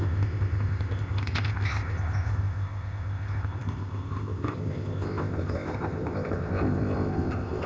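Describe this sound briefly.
Heavy diesel engine of earthmoving machinery running under load.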